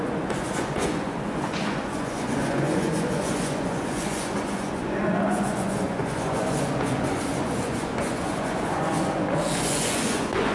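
Chalk scraping on a chalkboard as words are written by hand: a run of short rubbing strokes, then a longer, brighter stroke near the end followed by a sharp tap of the chalk.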